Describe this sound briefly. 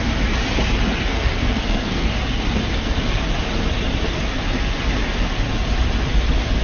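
Steady rumble and rushing noise of the moving Nilgiri Mountain Railway toy train, heard from on board, with a deep low rumble underneath and no distinct clanks or whistles.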